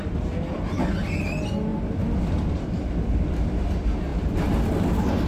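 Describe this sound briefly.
Tram running on its rails, heard from inside the car.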